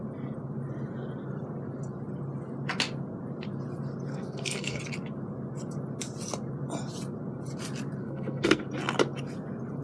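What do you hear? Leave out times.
Steady low hum of an AeroGarden hydroponic unit's running air pump.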